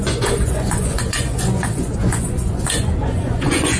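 Metal spoon clinking and scraping against a stainless steel bowl as ground nuts are spooned out, a string of irregular sharp taps.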